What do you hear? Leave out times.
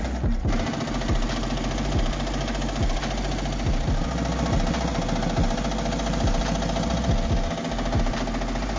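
Happy Japan 12-needle Voyager commercial embroidery machine stitching out a design: a steady mechanical running sound with a regular stitching beat.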